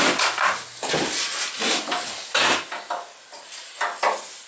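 Knocks and clunks of a metal resin tin and plastic containers being handled and lifted on a workbench, the loudest about two and a half seconds in.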